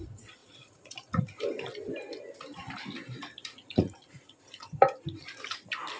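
A hand squishing and turning chicken pieces in a thick curd-and-spice marinade in a metal pot: irregular wet squelches, with a few sharper knocks against the pot, the loudest about four and a half seconds in.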